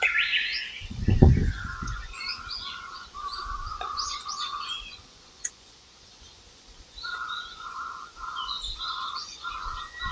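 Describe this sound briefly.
Wild birds singing and chirping.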